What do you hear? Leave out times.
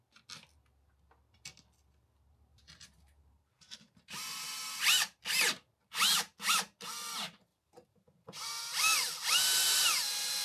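Handheld power screwdriver driving screws into the subwoofer's metal amplifier back panel during reassembly, in short repeated bursts.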